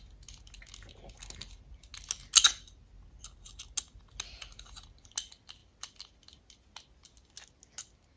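Light, irregular clicks and taps from a Demko AD20 folding knife being taken apart: its small scale screws being worked out and the loose parts handled and set down, with a sharper clatter about two and a half seconds in.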